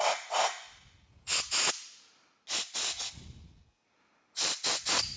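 Compressed air from a trigger blow gun fired in short blasts into the passages of a Honda TRX400EX carburetor, blowing out the carb cleaner just sprayed through them. There are about ten blasts, in quick pairs and groups, with pauses between the groups.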